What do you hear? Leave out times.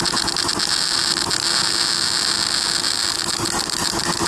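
MAG welding arc stuttering and crackling unevenly, like an old tractor: the settings are too cold, with too little power for the amount of wire fed for the plate thickness.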